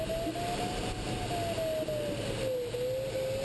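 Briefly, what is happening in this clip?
Glider cockpit audio variometer giving one continuous tone that slowly rises and falls in pitch, following the glider's changing climb or sink, over steady airflow noise around the canopy.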